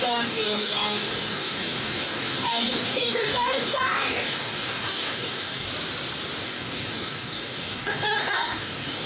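Heavy rain on a metal building's roof, a steady hiss, with short snatches of voices over it near the start, about two and a half to three and a half seconds in, and near the end.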